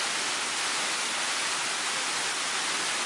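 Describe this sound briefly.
Steady rushing hiss of a shallow stream cascading over flat rock, unbroken throughout.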